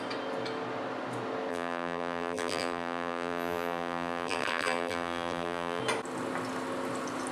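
Utensils clinking against a non-stick kadai: a few light clinks, then a louder cluster of two or three strikes about four and a half seconds in. Under them runs the steady hum of an induction cooktop heating the pan.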